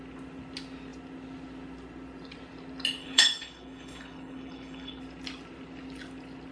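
Eating sounds: a handful of light clicks and taps of a fork on a dish, with a louder one about three seconds in, over a steady low hum.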